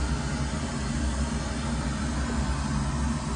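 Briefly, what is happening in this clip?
Full-range pink noise played through studio loudspeakers as a test signal for a real-time analyser room measurement, a steady hiss with a heavy bass rumble.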